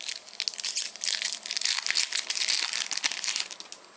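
A foil trading-card pack wrapper being torn open and crinkled by hand: a dense crackling that is loudest in the middle and dies down about three and a half seconds in.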